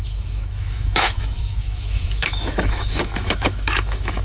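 Screwdriver unscrewing screws from the plastic housing of a Dyson DC41 cleaner head: small scattered clicks and ticks of tool on screw and plastic, coming faster in the second half, over a steady low rumble.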